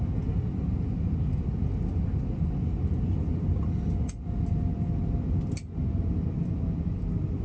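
Steady low rumble of an Airbus A320's engines and airframe heard from inside the passenger cabin, with two short sharp clicks about four and five and a half seconds in.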